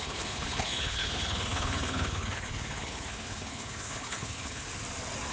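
Rice-flour and jaggery batter deep-frying in hot oil in an iron kadai, with a continuous bubbling sizzle. Under it runs a steady low engine-like rumble.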